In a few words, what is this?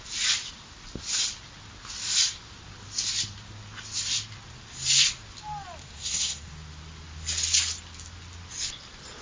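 broom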